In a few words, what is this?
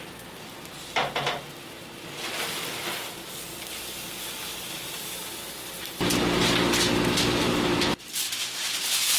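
barbecue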